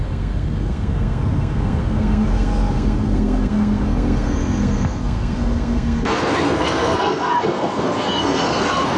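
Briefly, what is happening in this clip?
Outdoor traffic and engine noise with a steady low rumble and people talking in the background. The mix changes abruptly several times.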